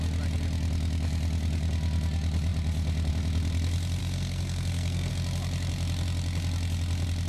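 Subaru BRZ's flat-four engine idling steadily through a freshly fitted Tomei unequal-length header and Berk front pipe, its note shifting slightly about halfway through. On starting, the owner found a small exhaust leak at a slight gap in the front-pipe-to-mid-pipe joint.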